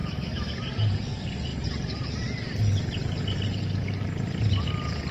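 Riverside forest ambience: scattered short bird chirps and whistles and insect calls over a steady background hiss, with a few soft low thumps.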